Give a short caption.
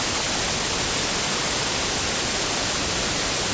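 Loud, steady static hiss with nothing else audible: the audio track has dropped out to noise.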